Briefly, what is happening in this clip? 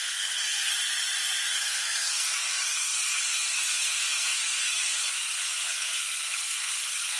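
Bernzomatic TS4000 trigger-start torch burning with a steady hiss while a copper pipe joint is heated and soldered.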